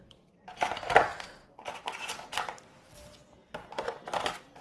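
Cardboard phone-box packaging and its accessories handled by hand on a table: three short spells of rustling and scraping.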